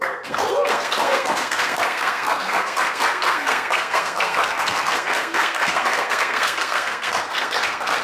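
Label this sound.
applause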